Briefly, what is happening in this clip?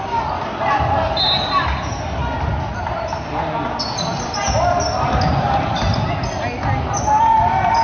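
Basketball game play in a large, echoing gym: the ball bouncing on the hardwood court amid a steady mix of players' and spectators' voices.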